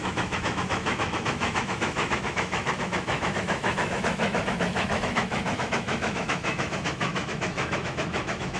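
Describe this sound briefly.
Baldwin 2-8-2 steam locomotive running with a dense, fast-rhythmed working noise.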